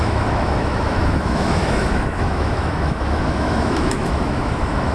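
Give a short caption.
Steady rush of wind over the microphone of a bicycle-mounted camera while riding, mixed with road traffic noise.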